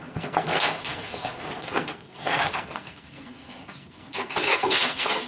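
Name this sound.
wrapping paper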